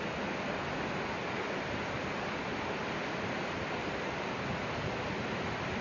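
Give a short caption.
Whitewater river rapids rushing: a steady, even noise of churning, breaking water.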